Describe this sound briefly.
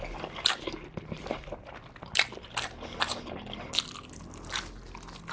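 Close-miked biting into and chewing of a whole Korean blood sausage (sundae).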